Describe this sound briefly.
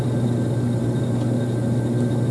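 A steady low hum runs throughout.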